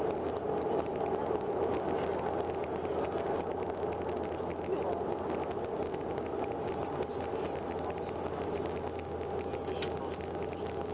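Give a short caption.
Cabin noise inside a Bombardier Dash 8-Q400 turboprop in flight on approach. The six-bladed propellers and turboprop engines make a steady drone with a constant low hum.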